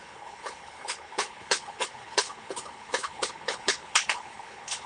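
Kitchen knife chopping green peppers on a cutting board: quick, uneven knocks of the blade on the board, about three a second, over a faint steady high hum.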